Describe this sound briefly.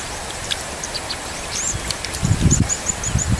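Shallow muddy water sloshing and splashing as a person wades through it and works in it by hand.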